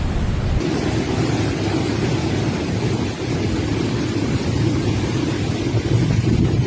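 Cyclone wind and heavy rain: a steady rush of wind-driven rain with wind buffeting the microphone. The low rumble drops away about half a second in.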